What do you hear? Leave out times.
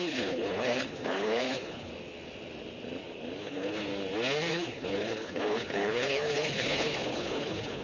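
KTM 200 EXC's single-cylinder two-stroke engine revving up and dropping back again and again as the dirt bike is ridden hard through tight trail sections. Knocks and clatter come from the bike over rough ground.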